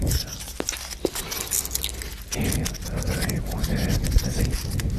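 Dry pine cone turned and rubbed in the fingers close to the microphone, its scales crackling with many small sharp clicks.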